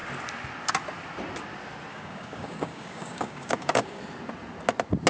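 Scattered plastic clicks and knocks as a GPS tracker's cable connector is pushed and twisted onto a truck's 9-pin diagnostic connector, with a quick run of clicks near the end, over a steady background hiss.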